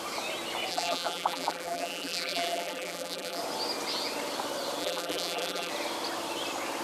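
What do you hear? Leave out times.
Birds chirping over a faint steady hum from a train receding into the distance.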